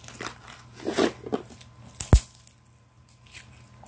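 Homemade glue slime being squeezed and kneaded in the hands, making short wet crackling squishes, with one sharp loud pop a little over two seconds in.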